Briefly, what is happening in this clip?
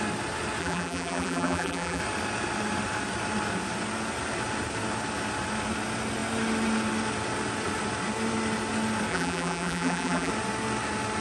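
Countertop blender motor running steadily, blending a liquid cheesecake batter of eggs, cream cheese and evaporated and condensed milk.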